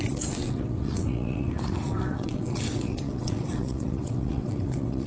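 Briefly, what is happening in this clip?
Plastic bag of modelling clay being handled and pulled open.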